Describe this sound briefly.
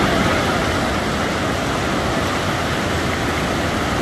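Steady rushing roar of a big river rapid, whitewater pouring over a large breaking standing wave.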